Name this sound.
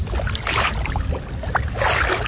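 wading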